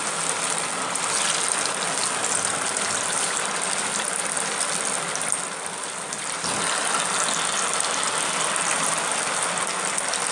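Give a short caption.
Batter-coated susiyam balls deep-frying in hot oil: a steady sizzle with some crackling.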